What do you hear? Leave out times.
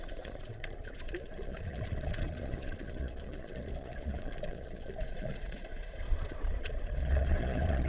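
Scuba diver breathing through a regulator, heard underwater.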